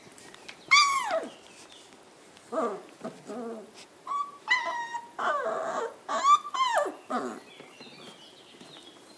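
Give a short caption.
Flat-coated retriever puppies whimpering and squealing.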